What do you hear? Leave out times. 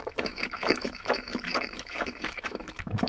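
Close-miked slurping and wet chewing of sticky black-bean-sauce (jjajang) ramen noodles.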